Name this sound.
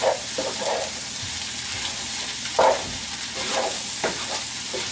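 frying food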